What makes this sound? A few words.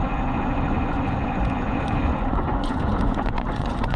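bicycle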